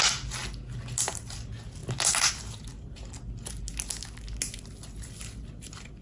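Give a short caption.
Hands stretching, folding and pressing slime mixed with lipstick, giving sticky clicks, pops and crackles at irregular intervals, a few of them louder.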